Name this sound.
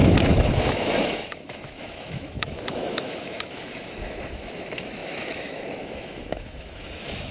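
skiing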